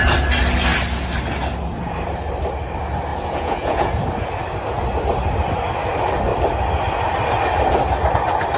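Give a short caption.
A train passing close by at speed.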